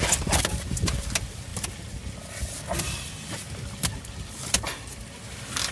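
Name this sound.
fishing gear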